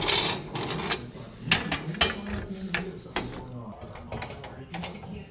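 Irregular metallic clicks and clanks, about two a second, as the white coil-over springs on the RZR XP1000's Fox shocks are grabbed and shifted by hand. With the car jacked up, the springs hang loose on the shock bodies and clatter against them.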